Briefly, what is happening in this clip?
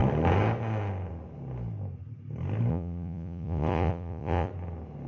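Toyota Kijang Krista's engine revved up and back down several times through a newly fitted HKS racing muffler, giving a deep exhaust note.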